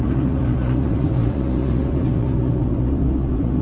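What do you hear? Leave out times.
Heavy diesel machinery running steadily at working speed: a Prime Tech PT175 tracked forestry mulcher with an FAE mulcher head grinding brush, and the engine of an excavator working close by with a grapple. The drone holds an even level throughout.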